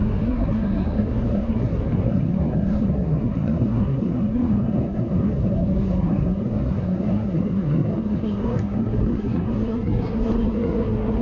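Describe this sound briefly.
Singapore MRT Downtown Line train running through a tunnel, heard from inside the carriage: a loud, steady low rumble that holds unchanged throughout.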